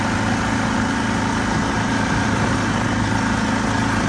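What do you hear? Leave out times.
Off-road vehicle's engine running steadily at low speed.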